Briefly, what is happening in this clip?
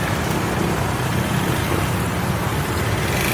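Steady low rumble of a car driving through city traffic, engine and road noise with no sharp events.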